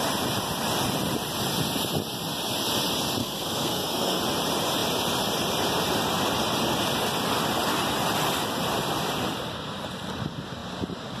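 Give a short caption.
Steady rush of water released from a dam's outlet, flowing fast and choppy down the river channel below.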